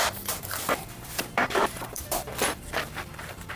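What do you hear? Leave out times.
Packing paper and cardboard rustling and crinkling as white sheet-metal cabinet panels are lifted out of their box, with scattered sharp knocks and clatters of the panels being handled.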